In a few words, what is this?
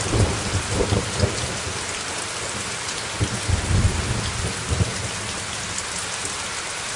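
thunderstorm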